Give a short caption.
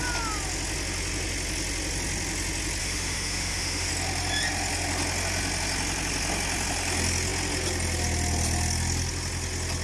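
Tractor engine running steadily as it pulls a potato digger through the soil.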